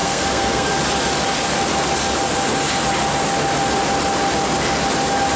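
Industrial bread line running: plastic modular conveyor belts and stainless-steel packing machinery making a steady mechanical din with a constant high-pitched hum.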